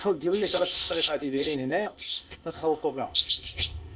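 Caged birds squawking and chirping in short repeated calls, under a man talking.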